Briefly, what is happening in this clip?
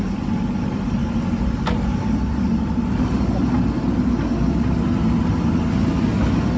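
JCB backhoe loader's diesel engine running steadily under load while the backhoe arm digs.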